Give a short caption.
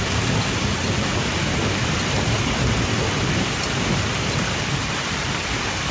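Steady rain falling, with thunder rumbling low underneath.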